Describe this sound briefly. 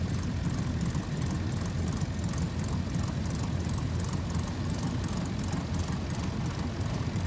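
Diesel farm tractors running steadily under load as they pull ploughs through stubble, with a fast, faint ticking in the background.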